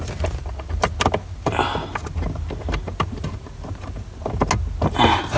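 Handling noise from plastic car interior trim being fitted back: scattered clicks and taps with brief rustling and scraping, and a sharper knock a little over four and a half seconds in.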